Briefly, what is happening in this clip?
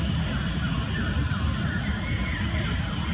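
Outdoor ambience: a steady high insect drone with many short bird chirps scattered through it, over a low rumble.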